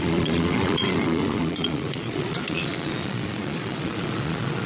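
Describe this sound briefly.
Steady roadside traffic noise with indistinct voices in the background, and occasional light clicks of a metal spoon on a glass plate.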